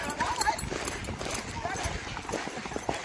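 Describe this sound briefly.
Horse hooves clip-clopping at a walk, with people talking in the background.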